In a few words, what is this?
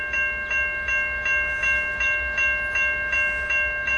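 train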